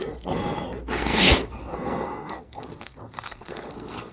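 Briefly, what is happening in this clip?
Close-miked eating sounds of a person taking a spoonful of rice and galbitang broth.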